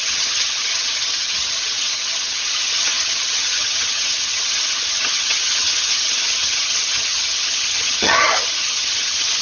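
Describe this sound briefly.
Diced wild boar meat sizzling steadily in a hot frying pan, with a few knocks and scrapes of a spatula as it is stirred.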